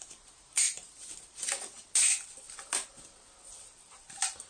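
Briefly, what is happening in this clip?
Irregular clicks, taps and knocks of hard plastic Dyson DC24 vacuum cleaner parts being handled and fitted together by hand.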